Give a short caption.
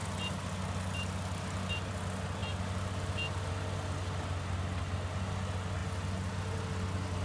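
Iseki 447 rice combine harvester's diesel engine running steadily under load as it cuts rice, a low even hum that slowly grows quieter as the machine drives away along the row.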